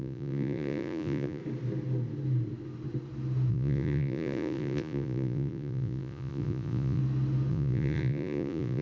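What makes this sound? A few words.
car exhaust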